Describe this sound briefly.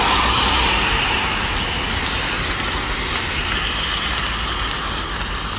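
Steady rain, with one car's tyres hissing on the wet road as it passes.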